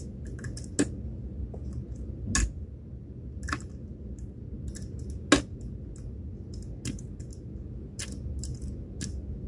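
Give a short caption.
Hook pick and tension wrench working the serrated and spool pins of a pin-tumbler lock cylinder.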